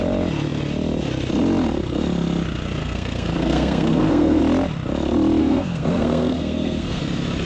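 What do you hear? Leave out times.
Dirt bike engine revving up and down over and over as it is ridden, its pitch rising and falling with the throttle. Occasional short knocks and rattles are heard along with it.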